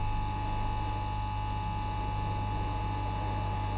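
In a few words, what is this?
mains hum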